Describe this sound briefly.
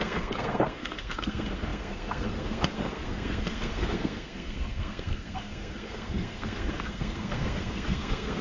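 Mountain bike rolling fast down a rocky dirt singletrack: tyres on dirt and stones, with the bike knocking and rattling over bumps throughout. Wind buffets the microphone.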